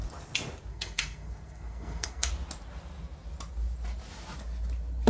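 Scattered light clicks and knocks from a handheld phone camera being moved about, and from footsteps beside a mattress on a tiled floor, with a low rumble of handling noise from about three and a half seconds in.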